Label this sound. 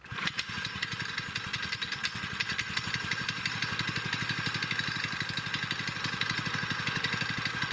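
motorcycle engine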